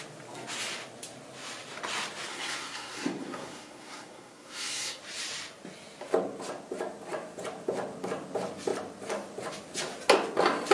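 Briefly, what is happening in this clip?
Handling noise at a cold laminating machine: soft, spaced rustles of the sheet and film.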